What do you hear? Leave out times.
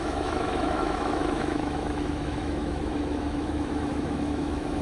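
Air ambulance helicopter lifting off from a rooftop helipad and climbing away, its rotor and engines running loud and steady.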